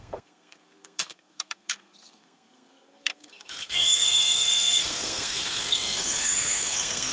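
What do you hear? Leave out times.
A few light clicks.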